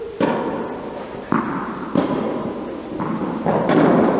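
Tennis ball being struck by rackets and bouncing on an indoor court during a rally: about six sharp pops at uneven intervals, each with a short echo from the hall, the loudest about four seconds in.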